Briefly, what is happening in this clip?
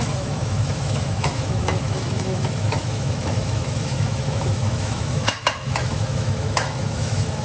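Ground meat sizzling in a nonstick wok as a wooden spatula stirs and scrapes it.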